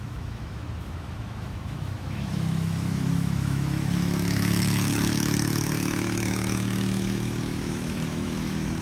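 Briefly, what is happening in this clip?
Road traffic passing.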